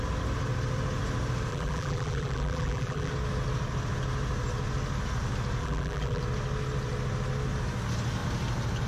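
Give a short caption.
Steyr 964 Turbo tractor's diesel engine running steadily under load, heard from inside the cab, as it pulls a rotary hay rake through cut grass.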